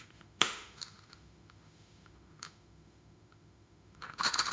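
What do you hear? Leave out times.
Slime being handled: many small sticky clicks and squelches as green slime is pressed out of a plastic heart mold and spread by hand.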